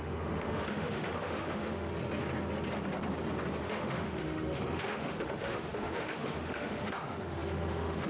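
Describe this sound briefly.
Hydraulic concrete pulverizer on an excavator crushing concrete rubble, with frequent sharp cracks and crunches of breaking concrete. The excavator's engine hums steadily underneath.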